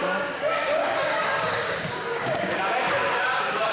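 Rubber playground balls bouncing and hitting the gym floor, a few separate hits, under the overlapping voices of many students calling out, all echoing in a large sports hall.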